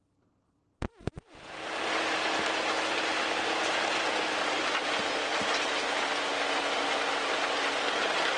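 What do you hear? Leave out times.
Light aircraft's propeller engine running on the ground, heard from outside at the wing strut with heavy wind rush from the propeller wash on the microphone.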